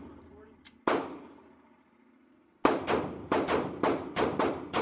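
.40-calibre pistol shots echoing in an indoor range: a single shot about a second in, then, near the three-second mark, a rapid string of shots at about four a second.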